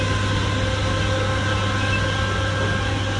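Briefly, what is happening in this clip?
Interior of a British Rail Class 317 electric multiple unit running at speed: a steady rumble of wheels on track under a constant low hum, with a whine of several tones that slowly rise in pitch.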